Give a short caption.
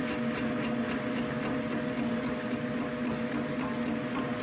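Boring machine turning a cutter inside a motorcycle crankcase's cylinder opening, cutting the aluminium to a larger bore.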